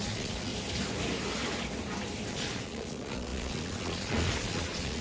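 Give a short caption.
Steady rush of running water in a dog-grooming tub, rinsing a Yorkshire Terrier's coat after its bath.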